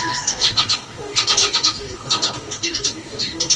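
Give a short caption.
Birds calling, chickens among them: many short, quick chirps all through, with a few longer calls.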